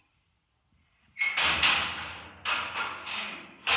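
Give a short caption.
A series of knocks and thumps in three groups of several strikes each, with short silent gaps between the groups.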